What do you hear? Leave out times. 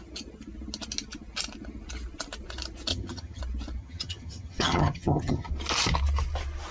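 A screwdriver working the screws and plastic body of a Schuko socket coupling: a run of small clicks, taps and scrapes.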